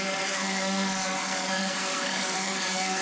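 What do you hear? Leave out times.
Plastering machine pumping and spraying plaster through a hose onto a wall: a steady motor hum at one constant pitch under a dense hiss of air and plaster from the spray nozzle.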